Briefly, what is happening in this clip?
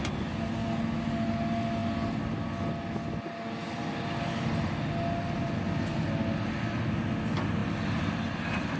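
Hitachi Zaxis 350H excavator's diesel engine running steadily under load, with a faint hydraulic whine that wavers as the machine digs and swings soil into a dump truck.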